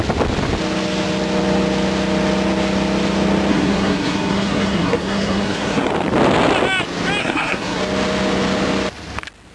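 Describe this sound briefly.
A boat's engine running fast with wind and water rushing past.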